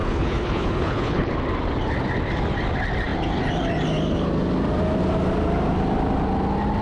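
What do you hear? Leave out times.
Go-kart engine running hard, heard onboard.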